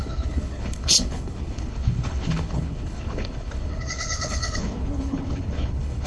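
A doe goat in labour gives one short, wavering bleat about four seconds in, followed by a fainter low call. A brief sharp click about a second in is the loudest sound.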